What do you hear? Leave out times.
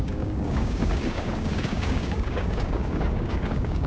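Steady, deep rumble of grinding rock as a rock formation on a cliff shifts and moves.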